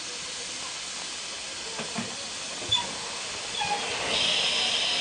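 Steam hissing steadily from BR Standard Class 4 tank locomotive 80080, with a few short metallic clicks two to three seconds in. A little after four seconds the hiss grows louder and brighter.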